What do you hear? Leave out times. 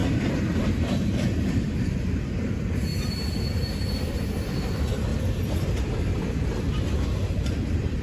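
Freight train of tank cars and covered hopper cars rolling past, a steady heavy rumble of steel wheels on rail with scattered clicks.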